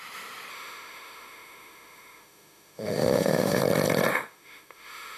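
A man asleep on his back, snoring: a soft breath, then one loud, rasping snore about two and a half seconds in that lasts about a second and a half, then another soft breath.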